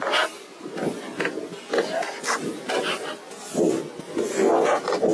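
Stones rubbing and scraping against each other as they are handled and set in place: short, irregular scrapes, busiest and loudest about four and a half seconds in.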